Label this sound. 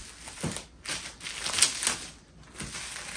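plastic wrap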